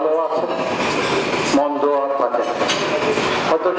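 A man speaking into a podium microphone over a PA, his voice coming in short phrases with stretches of breathy hiss between them.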